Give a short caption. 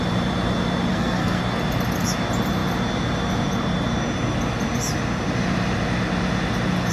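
Steady drone of a crane's engine running while it lowers a rooftop HVAC unit on its hook.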